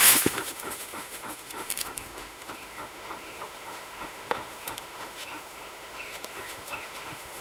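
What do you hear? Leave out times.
Clash between a leopard and a Cape porcupine.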